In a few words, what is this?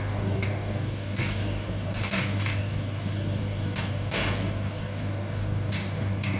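microwave oven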